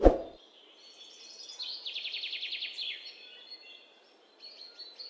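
Songbirds singing and chirping, with a rapid trill of about ten notes a second lasting around a second, two seconds in. A single sharp thump, the loudest sound, comes just after the start.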